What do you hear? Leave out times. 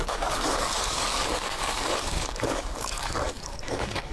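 Crunching of a mouthful of shaved ice being bitten and chewed: a few separate crunches.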